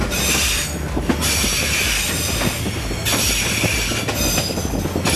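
SE9 passenger train running slowly round a curve, heard from on board: a low rumble of the carriages with steel wheels squealing against the rails. The squeal comes and goes in stretches.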